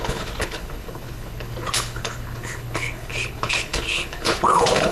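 A cardboard subscription box being opened by hand: scattered clicks, scrapes and rustles of flaps and packaging, with one sharper click a little over one and a half seconds in.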